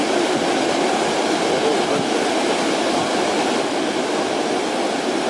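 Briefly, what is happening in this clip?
Elbe floodwater rushing and churning as it spills over a long embankment edge into a canal: a steady, unbroken rush of water.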